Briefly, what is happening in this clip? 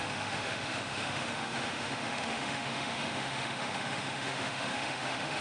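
Fortschritt RS09 tractor's diesel engine running steadily under way, heard from the driver's seat.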